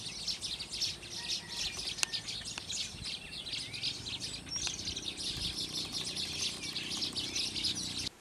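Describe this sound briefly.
A colony of Asian golden weavers chattering.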